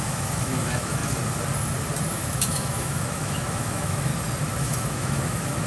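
Halved lobster sizzling steadily on a hot teppanyaki griddle over a low rumble, with one light metallic clink of a cooking utensil near the middle.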